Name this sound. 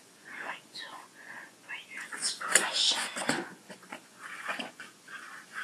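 whispering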